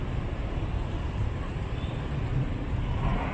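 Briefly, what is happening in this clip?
Busy city-street ambience: road traffic running past with a steady low rumble of engines and tyres.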